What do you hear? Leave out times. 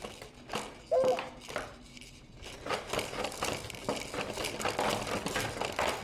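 Crinkling and rattling of plastic baby toys being handled.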